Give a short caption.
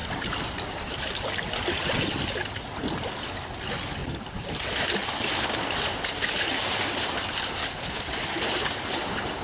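Choppy water sloshing and splashing close to the microphone in irregular surges, with wind rumbling on the microphone.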